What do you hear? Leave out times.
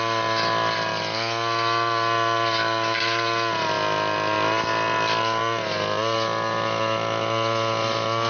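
Backpack brush cutter's small petrol engine running at high speed as it cuts grass and weeds, a steady buzzing engine note.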